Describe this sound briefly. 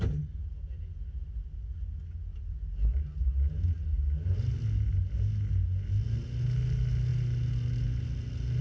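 Volvo 940 rally car's engine heard from inside the cabin.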